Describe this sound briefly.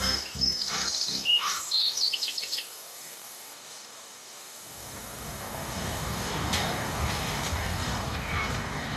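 Outdoor ambience: birds chirping in short calls over a steady low background noise.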